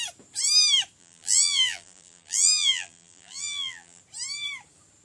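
Young kitten mewing repeatedly: about seven high-pitched cries, each one rising and falling in pitch, roughly one a second.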